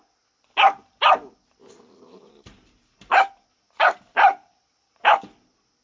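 Rottweiler puppy barking: seven short, sharp barks, some in quick pairs.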